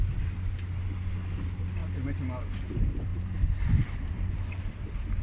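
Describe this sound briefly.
Boat engine idling with a steady low hum, overlaid by irregular low rumbles and thumps of wind and handling on the microphone.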